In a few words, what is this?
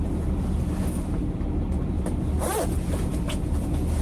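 zipper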